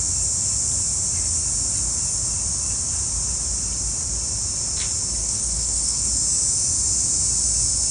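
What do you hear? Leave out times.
Insects chirring in a steady, high-pitched chorus.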